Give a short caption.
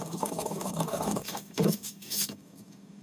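Small metal engine parts being handled, clinking and scraping against each other in scattered sharp clicks.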